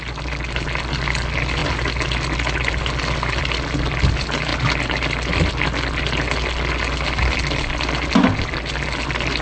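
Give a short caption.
Chicken adobo with potatoes and carrots simmering in its sauce in a wok with a steady sizzle. A spatula and spoon give occasional sharp clicks and scrapes against the pan as the stew is stirred.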